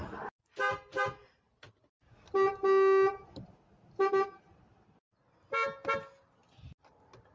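Car horns beeped in short bursts, cutting from one car to another, each horn at a slightly different pitch. First come two quick beeps, then a short beep and a longer, louder one, then a single beep, and near the end two more beeps.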